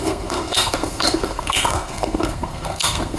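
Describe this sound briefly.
A person biting and chewing grilled crocodile with crispy skin, close to the microphone: many sharp, irregular crunches throughout.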